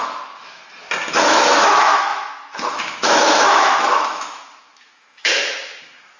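Impact wrench spinning lug nuts off a car's front wheel in bursts of about a second each, followed by a single sudden knock that fades out near the end.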